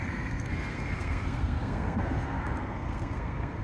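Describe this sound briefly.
Road traffic outdoors.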